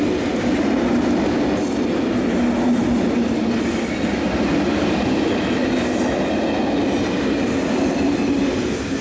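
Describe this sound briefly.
DB Schenker class 6400 diesel locomotive passing close with a container train.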